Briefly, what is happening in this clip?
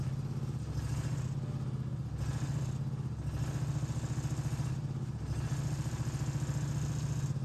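Small engine of a yellow shed-moving machine running steadily as it works against the shed, a constant low hum.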